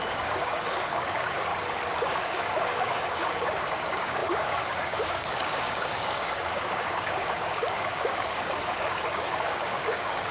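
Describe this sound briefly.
Steady noise of running water, even and unbroken throughout.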